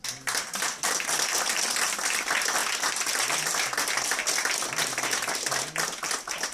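A room full of people applauding, a dense, fast patter of many hands clapping that starts about half a second in and dies away near the end.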